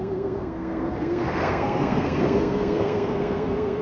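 Ocean surf washing on a beach, with a wave surging up louder about a second in, over a faint wavering hum.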